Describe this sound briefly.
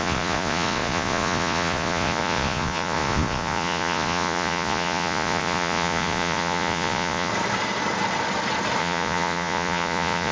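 1987 Chevrolet Chevette's four-cylinder engine idling steadily, heard close under the open hood.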